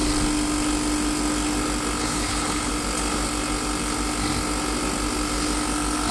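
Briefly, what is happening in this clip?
Heat-pump compressor of a tumble dryer running after being rewired, a steady electric hum with a fixed pitch.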